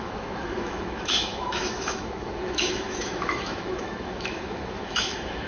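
Close-up eating sounds: chewing and wet mouth smacks while chicken and rice are eaten by hand, with three sharp smacks at about one, three and five seconds in.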